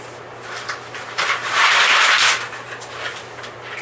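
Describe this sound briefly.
Small hand-pump spray bottle misting plants.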